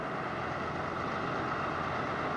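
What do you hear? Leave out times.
Volvo VNL860 semi tractor pulling a refrigerated trailer.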